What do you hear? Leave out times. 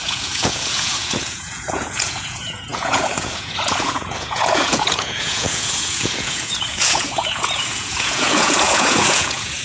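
Shallow water sloshing and splashing in irregular surges as a bamboo push net is shoved through floating water hyacinth and lifted out.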